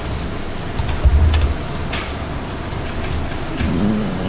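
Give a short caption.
A few faint, widely spaced computer keyboard keystrokes and clicks.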